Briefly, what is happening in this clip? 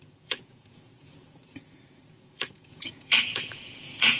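Handling noise close to the microphone.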